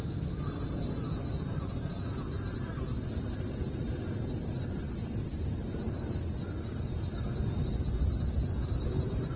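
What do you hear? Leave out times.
A chorus of cicadas, a steady high-pitched buzz that does not let up, over a low rushing noise.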